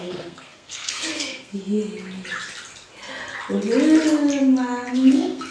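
Water splashing and sloshing in a bathtub as a baby is washed by hand. Over it comes a woman's wordless voice, ending in a long held, sliding tone near the end.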